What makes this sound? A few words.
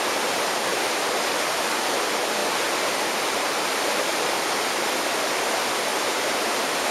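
running water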